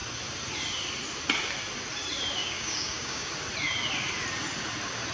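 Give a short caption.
Outdoor ambience.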